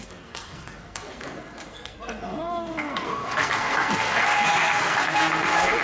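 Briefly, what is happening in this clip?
Table tennis rally.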